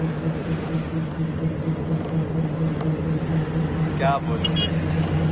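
Steady drone of a bus engine heard inside the passenger cabin, with a short rising tone near the end.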